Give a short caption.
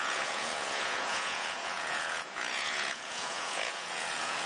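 Motocross bike engines revving hard on the track, the pitch rising and falling as the riders work the throttle.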